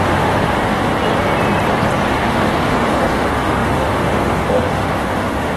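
Steady crackling hiss of the insulation sizzling and smoking on a category 4 data cable heavily overloaded with current.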